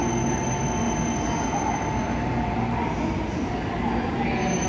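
Steady hum and drone of a stationary N700A Shinkansen standing at the platform, its onboard equipment running, amid station platform noise. A thin high tone drops out about halfway through and returns near the end.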